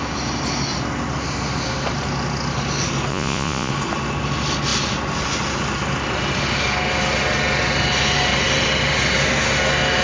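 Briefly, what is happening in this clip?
Ford E-350 Super Duty cube truck's engine idling steadily.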